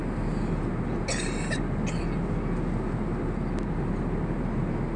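Steady low rush of a jet airliner's cabin noise in flight, engines and airflow heard from inside the cabin. A short hiss cuts in about one and a half seconds in, with a fainter one just after.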